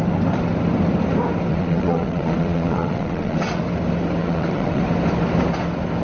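Steady roadside vehicle noise: an engine idling with a constant low hum, faint voices in the background, and one short click about three and a half seconds in.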